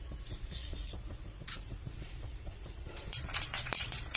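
Mustard seeds with urad dal and fenugreek in hot sesame oil: faint ticking at first, then from about three seconds in a quick run of sharp pops and crackles as the mustard seeds begin to splutter.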